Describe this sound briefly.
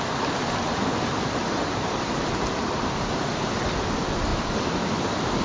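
Small mountain creek's water rushing steadily.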